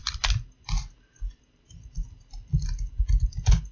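Typing on a computer keyboard: irregular runs of key clicks with dull thuds, in two bursts with a short lull in between.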